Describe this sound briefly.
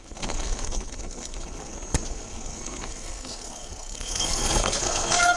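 Mountain bike rolling down a rocky gravel trail, heard from a camera moving with the riders: a steady rumble of tyres on loose stones and the bike rattling.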